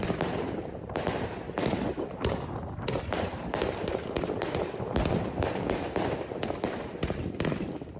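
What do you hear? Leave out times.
Funke Weissblinker-Rot firework firing: a rapid, dense string of shots and bursts.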